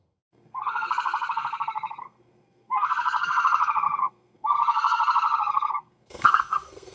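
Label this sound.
bird call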